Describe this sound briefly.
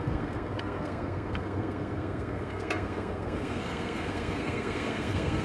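Huffy beach cruiser rolling along asphalt, heard from the handlebars as a steady rumbling noise with a few light clicks.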